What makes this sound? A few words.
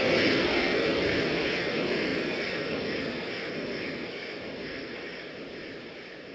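car interior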